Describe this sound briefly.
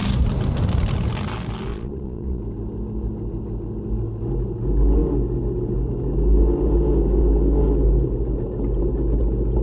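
A Formula Offroad competition car's engine revving hard, its pitch swinging up and down repeatedly.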